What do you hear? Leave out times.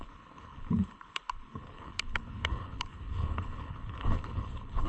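Wind gusting on a phone microphone in wet weather.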